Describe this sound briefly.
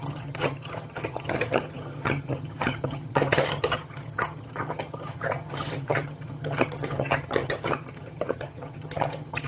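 Close-miked chewing and biting of crispy soy-glazed fried chicken, a dense run of irregular crisp crunches with wet chewing between them. A faint steady low hum runs underneath.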